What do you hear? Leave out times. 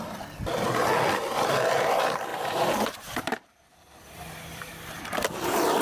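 Skateboard wheels rolling over rough concrete, broken by sharp clacks of the board's pops and landings. The sound cuts off abruptly a few times.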